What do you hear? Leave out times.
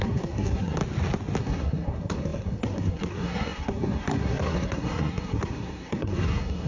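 Aerial firework shells bursting in a dense barrage, with many sharp bangs in quick succession and rumbling echoes between them.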